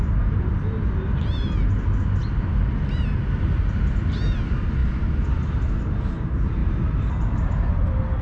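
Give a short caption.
Kitten mewing over and over in short, high-pitched calls that rise and fall, about a dozen in all, begging its mother cat to let it nurse.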